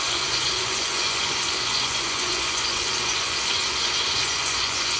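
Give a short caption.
Water running steadily from a tap into a sink: an even, unbroken hiss of splashing water with little low rumble.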